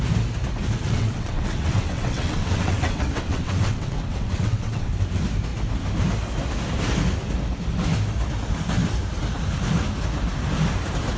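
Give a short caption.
Double-stack container freight train's well cars rolling past close by: a steady low rumble with scattered brief clanks from the wheels and cars.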